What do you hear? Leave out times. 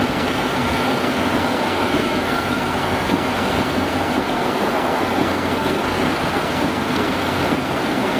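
A consist of EMD GP16 diesel road-switcher locomotives rolling past, their engines running and wheels clattering over the track.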